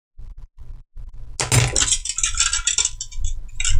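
Small metal hand tools, pliers and tweezers, clicking and clinking as they are handled and set against each other. The first second and a half is nearly quiet, then comes a dense run of sharp clicks and rattles.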